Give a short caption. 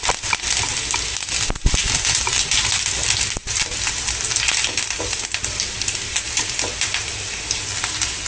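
Whole spices, garlic and ginger sizzling in hot ghee for a tadka (tempering), stirred with a silicone spatula. A steady hiss is dotted with small pops and a few sharper clicks, and the sizzle slowly dies down.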